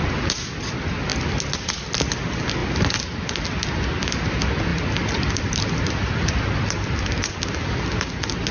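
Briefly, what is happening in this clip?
Campfire of split wood crackling: irregular sharp pops and snaps, a few of them louder, over a low steady hiss of the flames.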